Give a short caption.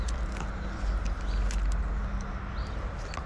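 Flowing river water, a steady rushing hiss.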